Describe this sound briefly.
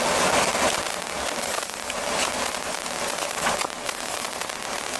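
Moving tour bus heard from inside the cabin.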